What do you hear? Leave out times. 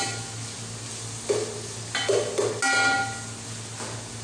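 Metal utensil clinking, knocking and scraping against an aluminium cooking pot while stirring frying aromatics, in irregular strikes, some of them ringing briefly.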